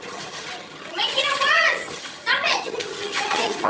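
A child's high-pitched voice making two short wordless cries, one about a second in and one midway through, with a short sharp noise just before the end.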